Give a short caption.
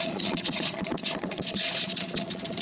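Rinsed rice being shaken and tapped out of a metal mesh strainer into a plastic measuring cup.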